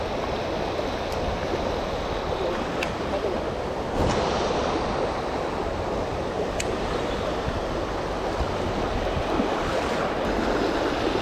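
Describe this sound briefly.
Fast, shallow river water rushing over rocks, a steady rush, with a few short clicks.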